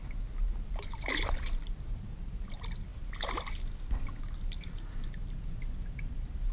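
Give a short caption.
Water sloshing and trickling around mangrove roots as a hooked mangrove snapper is brought up by hand.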